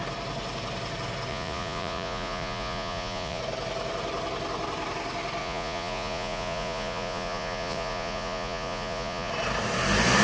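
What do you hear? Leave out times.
Mitsubishi Fuso Canter's 4P10 four-cylinder diesel engine idling steadily, heard from inside the cab.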